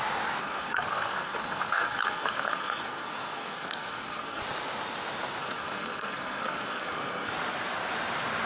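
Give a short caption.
Outdoor garden ambience.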